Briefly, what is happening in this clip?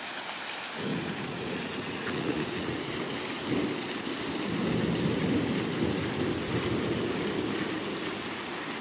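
Thunder rumbling low over a steady rushing hiss of a thunderstorm.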